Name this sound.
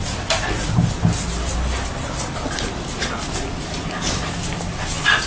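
dog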